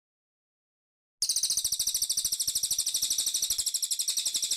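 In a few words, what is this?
songbird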